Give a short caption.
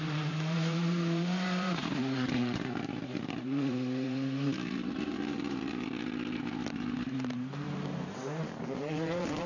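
Rally cars, a Škoda Fabia and a Ford Fiesta among them, driven flat out on a tarmac stage: engines revving up and dropping sharply at each gear change, over several cut-together passes.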